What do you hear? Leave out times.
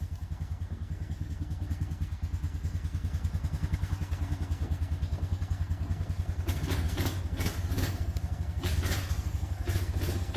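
An old Honda's engine idling steadily, with a few bursts of clatter now and then.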